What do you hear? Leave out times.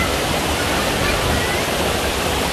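Shallow water rushing and splashing steadily over the rock ledges of a terraced cascading waterfall.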